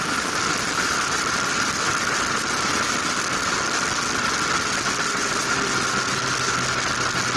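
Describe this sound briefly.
Formula RP1 single-seater race car's engine running steadily at speed on track, heard from the open cockpit.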